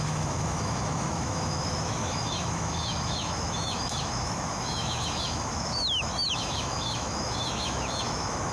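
Young chickens peeping: short runs of quick, high chirps that hook downward in pitch, coming in clusters a few seconds apart, over steady outdoor background noise.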